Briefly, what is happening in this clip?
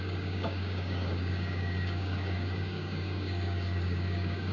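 Diesel engine of a large BEML hydraulic mining excavator running under load as the machine digs into broken rock: a loud, steady deep drone with almost no change.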